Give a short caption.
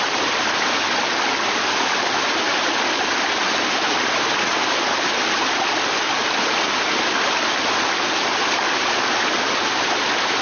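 Steady rushing of flowing water.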